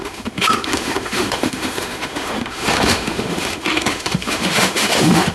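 Cardboard and paper packaging rustling and crinkling as a box is unpacked, with scattered light taps and a sharp click about half a second in.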